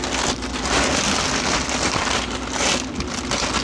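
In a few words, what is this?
plastic wrapping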